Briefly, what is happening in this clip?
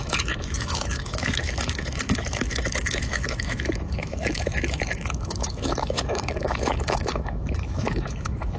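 A bulldog chewing and crunching on a black chicken carcass, a run of short wet bites and crunches that goes on throughout.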